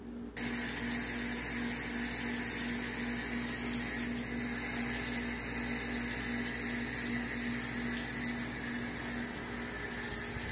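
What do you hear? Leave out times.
Terrarium waterfall running.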